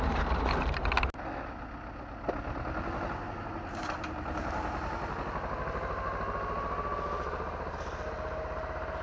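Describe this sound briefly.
T-25 tractor's two-cylinder air-cooled D-21 diesel running loud, heard from inside the cab while driving.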